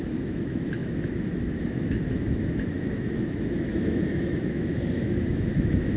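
Steady low rumble of wind buffeting the microphone, with a faint steady high whine.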